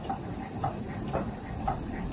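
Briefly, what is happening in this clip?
Stuart Turner 'Williamson' model vertical steam engine ticking over slowly.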